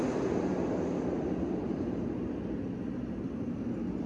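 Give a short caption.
Steady drone of a large mobile crane's engine running while it lifts a section of roller-coaster track.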